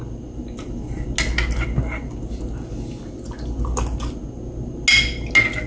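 A metal spoon tapping and clinking against a ceramic mug, a few faint taps and then one sharper clink near the end that rings briefly.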